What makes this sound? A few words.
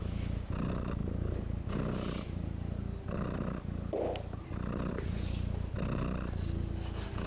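cat purr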